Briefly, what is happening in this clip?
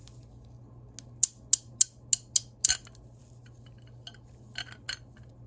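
Sharp metallic clicks from a Proto spud ratchet's open head as the drive gear is turned by hand and its teeth snap past the spring-loaded pawls.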